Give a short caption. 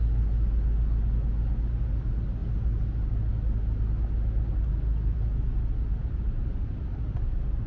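Street traffic: vehicle engines running close by, a steady low rumble.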